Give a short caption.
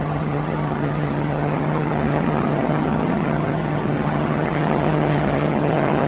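R46 subway train rolling slowly into a stop, its wheels clicking over rail joints.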